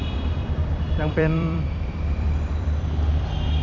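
Steady low rumble of city street traffic with a constant background haze, heard from up on an elevated viaduct deck.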